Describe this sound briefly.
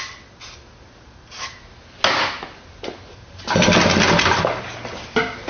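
A couple of short hisses of starting-fluid spray.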